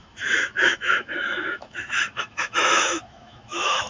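A man breathing hard in quick, uneven, noisy gasps close to the microphone, about ten breaths in a row.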